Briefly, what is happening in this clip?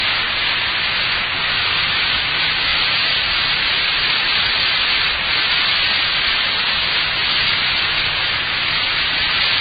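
Steady hiss with a faint low hum beneath it: the noise floor of an old tape recording, with no speech.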